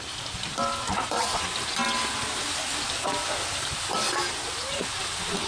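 Chopped green onions sizzling in hot oil in an aluminium wok, stirred with a wooden spatula. A steady hiss runs throughout, with a few short, sharper scrapes of the spatula against the pan every second or so.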